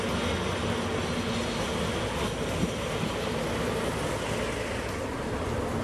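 JNR Class DE10 diesel locomotive pulling a train of coaches slowly in along the platform: its diesel engine running with a steady low drone over the sound of the wheels on the rails.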